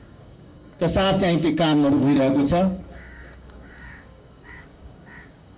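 A man speaking into a microphone for about two seconds. In the pause that follows, a bird calls about five times in short, evenly spaced calls.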